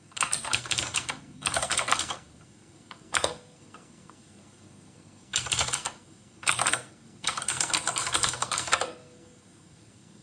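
Typing on a computer keyboard: rapid keystrokes in about six short bursts, with pauses between them.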